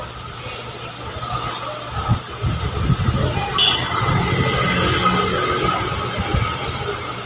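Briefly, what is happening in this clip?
A metal spoon clinking sharply against a stainless steel mixing bowl a handful of times.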